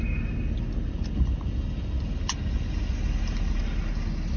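Steady low rumble of a truck's engine idling, heard from inside the cab, with one sharp click about two and a half seconds in.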